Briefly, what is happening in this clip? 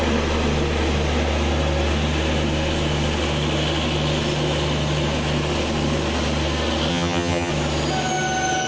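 Electric MEMU train running at speed, heard from on board: a steady rumble of wheels on the track with a low electrical hum.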